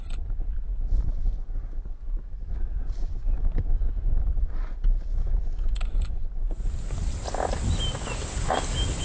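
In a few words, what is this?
nature ambience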